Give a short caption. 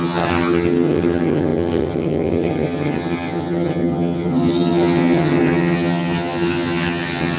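Several underbone racing motorcycles running hard past the trackside, their engines' pitch repeatedly rising and dropping as the riders accelerate, change gear and back off for the corner, with more than one bike audible at a time.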